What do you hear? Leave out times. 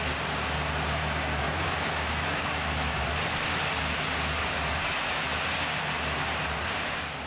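Komatsu 941 harvester's diesel engine and hydraulics running steadily under load while its 370E harvester head feeds and delimbs a eucalyptus stem, a low engine hum under a loud steady hiss.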